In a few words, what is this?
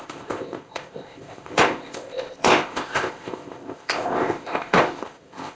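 radio cabinet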